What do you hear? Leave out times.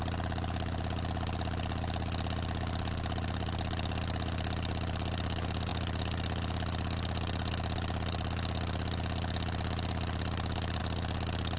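Vehicle engine running at a steady speed.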